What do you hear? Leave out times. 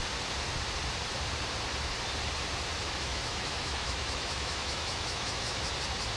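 Steady rush of flowing stream water.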